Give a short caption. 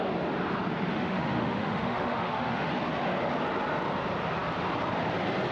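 AV-8B Harrier II's Rolls-Royce Pegasus vectored-thrust turbofan holding the jet in a hover: a loud, steady jet noise that stays even throughout.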